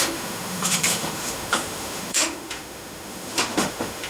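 Small metal tools and parts clinking and clicking as they are handled, a handful of sharp clicks with the loudest about two and a half seconds in.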